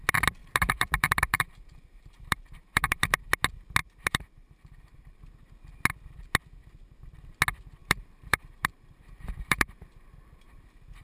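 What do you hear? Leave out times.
Mountain bike riding over a bumpy dirt singletrack: irregular sharp clatters and knocks from the bike over a constant low rumble of tyres and wind.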